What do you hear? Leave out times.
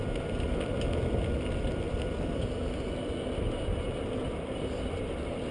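E-Z-GO RXV golf cart driving along a paved path, heard from a camera mounted low on its body beside the wheel: a steady rumble of tyres and wind, with a faint whine that rises and falls in pitch in places as the speed changes.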